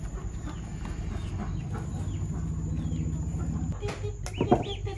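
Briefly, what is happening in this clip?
Ducklings peeping.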